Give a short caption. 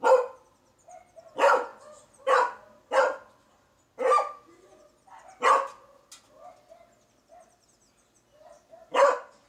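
Beagle barking: about ten short, sharp barks in clusters, the first one longer and drawn out.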